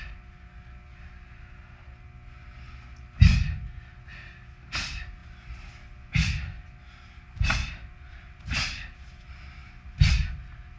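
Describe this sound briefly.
Taekwondo practitioner in a cotton dobok performing the pattern Eui-Am.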